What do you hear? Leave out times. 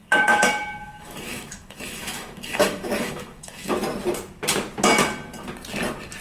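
A spatula scraping ground spice paste out of a stone mortar and knocking against an aluminium cooking pot.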